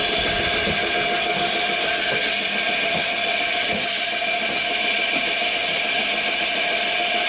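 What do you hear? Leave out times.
Briquette extruding machine, driven by a 5 hp electric motor, running steadily while it extrudes briquettes: a constant mechanical drone with several steady tones.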